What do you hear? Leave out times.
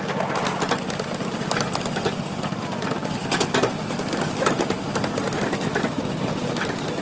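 Ride-on miniature train running along its track: a steady hum with scattered clicks and clatter from the cars rolling over the rails.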